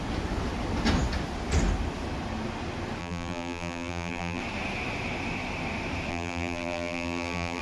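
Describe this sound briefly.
Tokyu 8500 series electric train, a field-chopper-controlled car, heard from inside while running: a steady rumble of wheels and underfloor equipment.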